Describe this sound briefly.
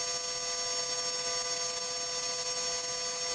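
High-speed electric motor spinning on a test rig, giving a steady high whine over hiss at 30,000 rpm.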